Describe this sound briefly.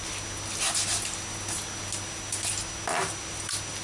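Knife cutting raw chicken into chunks on a plastic cutting board.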